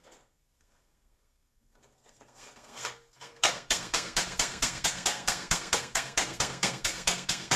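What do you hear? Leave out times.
Slag being knocked off a fresh stick-weld bead on steel angle.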